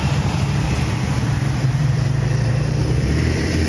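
Engine of a nearby motor vehicle running steadily over road traffic noise, its low tone shifting lower and stronger about three seconds in.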